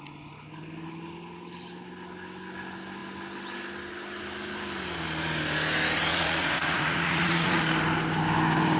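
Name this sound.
race car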